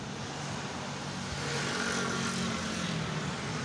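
A motor vehicle passing close by, its engine and road noise swelling about two seconds in.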